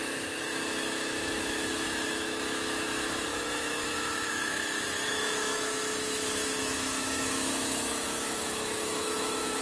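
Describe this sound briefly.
CNC wood-turning and milling lathe running as it turns a wooden spindle.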